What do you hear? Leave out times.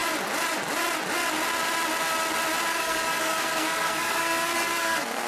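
Glow-fuel Wankel rotary model aircraft engine running at high speed, a loud high-pitched buzz.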